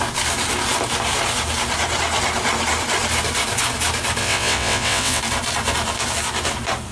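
Shaving brush being worked over a lathered face: a faint, fast scratchy crackle of bristles through the lather, which stops with a small click near the end.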